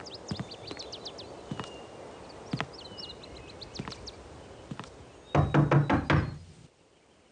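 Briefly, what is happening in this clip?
A fist knocking on a wooden front door with leaded-glass panes.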